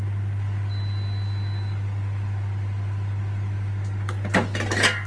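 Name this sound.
air fryer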